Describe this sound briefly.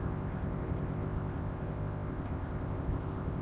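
Steady cabin noise of a Boeing 777-300ER in cruise: an even rumble of airflow and engines, strongest in the low end and unchanging throughout.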